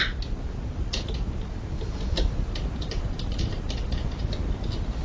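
A screwdriver tightening the top-cover screw on an old Janome sewing machine: scattered small clicks and ticks of metal against the housing, with a quicker run of ticks in the middle as the screw is turned.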